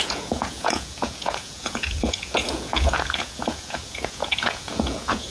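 Close-up chewing of a soft, chewy glutinous rice cake (chapssaltteok) filled with cream cheese. The mouth makes irregular clicks and smacks, several a second.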